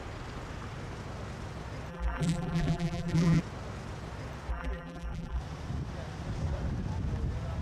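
Outdoor street ambience: a steady rumble of traffic and wind on the microphone, with faint voices. A louder low rumble rises for about a second near the middle.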